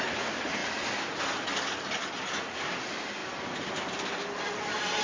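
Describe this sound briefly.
Double-stack container train rolling past at close range.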